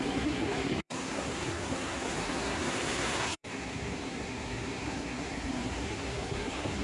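Rushing water of a rocky river cascade, a steady even rush. It is broken twice by split-second silences.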